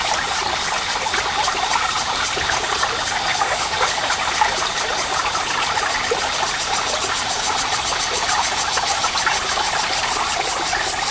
Zhonggua River, 成功里 Puli Township - Sound of water
Brook, small stream, Sound of water
Zoom H2n MS+XY+Spatial audio
Nantou County, Taiwan